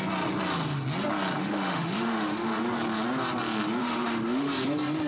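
Nissan Skyline C110 'Kenmeri' engine revved loudly through its exhaust in a rhythmic pattern. The pitch swings up and down in repeated waves, then climbs to higher revs and holds there with small wobbles in the second half.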